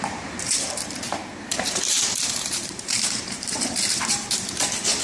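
Irregular scuffing and scraping of a dog's paws on pavement as it leaps and pounces in play, in quick uneven bursts.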